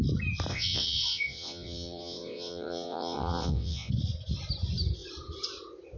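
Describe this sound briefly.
Birds chirping and calling.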